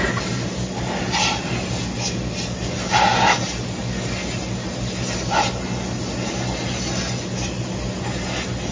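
Oxy-fuel gas torch hissing as it heats a bent steel chassis member to straighten it. A few short louder bursts come through, about a second and a half, three seconds and five and a half seconds in, over a steady low hum.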